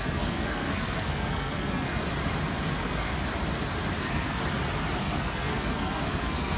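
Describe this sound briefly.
Steady cockpit noise of an Airbus A320 on final approach: an even rush of airflow and engine noise, strongest in the low range, with no change in level.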